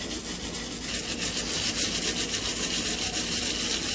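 Stiff plastic-bristled brush scrubbing a 2009 MacBook Pro logic board wet with pure alcohol, a fast scratchy rubbing of rapid back-and-forth strokes. It is scrubbing corrosion and sugary Gatorade residue off the board.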